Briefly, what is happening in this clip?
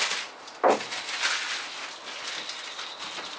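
A handful of sharp knocks and clunks at uneven intervals, about five in all.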